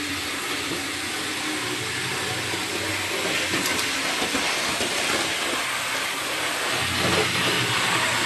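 Steady hiss with a few faint small clicks, the clearest about four seconds in, from pliers turning a tiny motor-retaining screw in a model train's chassis.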